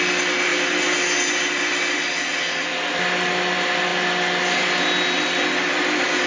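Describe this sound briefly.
Festool CMS table saw module running steadily while its blade cuts rebates in MDF drawer parts, its hum shifting in tone several times during the cuts.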